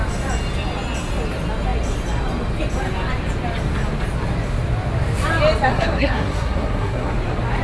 walking in the traditional market, Traffic Sound
Yilan County, Taiwan